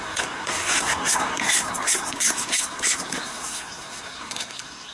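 Hands screwing the two plastic halves of an InkBird IBS-P01R floating pool thermometer back together: a quick run of plastic clicks and rubbing that dies down after about three and a half seconds.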